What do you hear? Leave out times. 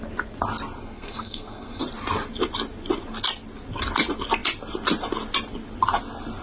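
A person eating yam fufu with egusi soup by hand: chewing with short mouth smacks and clicks at an uneven pace.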